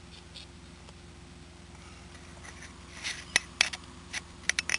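Handling noises as hands fit a model rocket onto its launch pad rod: a quick run of sharp clicks and scrapes of cardboard and plastic starting about three seconds in, over a steady low hum.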